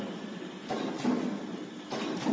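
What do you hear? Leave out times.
Komatsu OBS-80-3B 80-ton C-frame single-crank mechanical press: the motor and flywheel run with a steady hum.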